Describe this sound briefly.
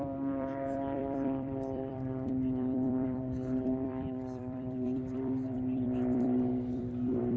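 Single-engine aerobatic airplane's piston engine and propeller droning steadily.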